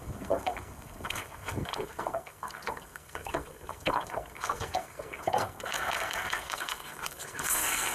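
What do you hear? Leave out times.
Scattered light clicks and taps from a baitcasting rod and reel being handled and worked.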